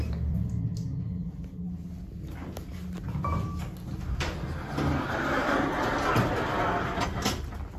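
Elevator car doors sliding open, a rushing run of noise about two seconds long that starts about five seconds in and ends with a click. A short beep and a click come just before it, over a steady low hum from the car.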